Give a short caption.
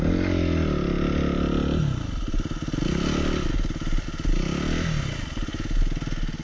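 Suzuki RM-Z250 four-stroke dirt bike engine revving in repeated surges, pitch climbing and dropping, while the bike pushes through brush with branches scraping and clattering against it.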